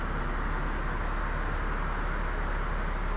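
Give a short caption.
Inside a NEFAZ 5299 city bus at a stop: the engine idles under street noise coming in through the open doors.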